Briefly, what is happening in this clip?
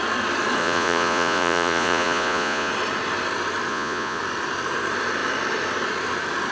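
Hoover model 719 upright vacuum cleaner running steadily with a constant motor whine while being pushed over carpet.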